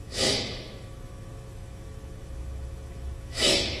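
Two audible breaths from a man, short and breathy, one about half a second in and one near the end, with near silence between them.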